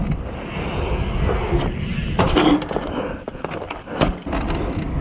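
Mountain bike tyres rolling on an asphalt pump track, a steady rumble with wind on the microphone, and a few sharp knocks from the bike, loudest about two and a half and four seconds in.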